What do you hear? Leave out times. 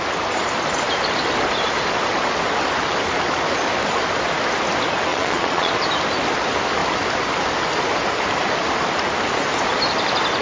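Rushing water of a stream, a steady hiss with a few faint high chirps.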